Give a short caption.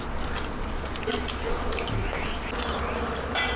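Chewing and gnawing roasted lamb off the rib bones, with small wet clicks throughout.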